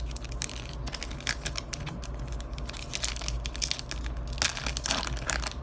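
Foil wrapper of a Panini Contenders basketball card pack crinkling and tearing as it is ripped open by hand: a run of sharp crackles, busiest and loudest about four and a half seconds in.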